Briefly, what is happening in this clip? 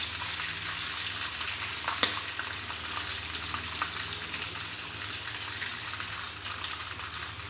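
Coated shrimp deep-frying in hot oil in a wok: a steady sizzle with fine crackling, and a few sharp clicks.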